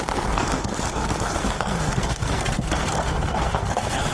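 Plastic garbage bags rustling and crinkling right against the microphone as they are handled and shifted, a loud continuous rustle.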